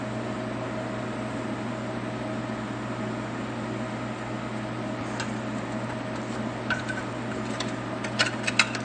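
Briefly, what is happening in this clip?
Steady background hum in a small room.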